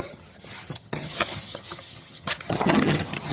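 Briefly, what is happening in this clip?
Handling noises: scattered clicks and knocks of kitchen utensils and items being moved about.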